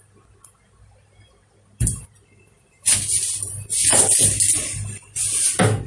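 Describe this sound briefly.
A kitchen knife cutting into and peeling a whole onion over a chopping board.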